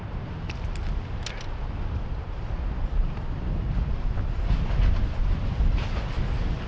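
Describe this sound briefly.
Wind buffeting the microphone on an open seawall makes a loud, steady low rumble. A few light clicks come from fishing gear being handled.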